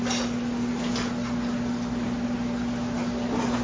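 Steady hum of restaurant kitchen equipment, with a few soft rustles and taps in the first second or so as hands scatter shredded cheese over pizza dough.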